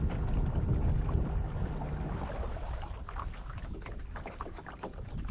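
Small fibreglass tender moving on the water, with water splashing and slapping against the hull. The splashes come thickest between about two and five seconds in, over a low rumble of wind on the microphone.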